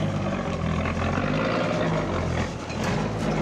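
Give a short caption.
M35A2 6x6 truck's engine labouring under a full load of sugar cane as it crawls over a rocky dirt track, its pitch rising and falling with the throttle. Sharp knocks and clatter come from the body and wheels as it goes over the rocks.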